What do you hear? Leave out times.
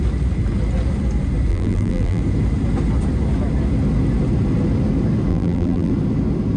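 Boeing 737-800 cabin noise in flight: the steady low roar of the CFM56 turbofans and airflow, heard through the cabin, with a thin steady whine.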